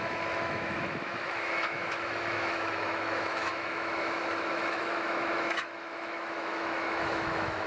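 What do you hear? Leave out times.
Steady engine noise carrying a whine that wavers slightly in pitch, growing gradually louder, with a few brief dips.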